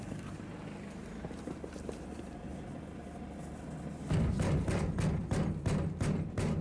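Prize-pushing arcade machine being worked, with a rapid, irregular run of knocks and rattles starting about four seconds in, over a steady arcade hum.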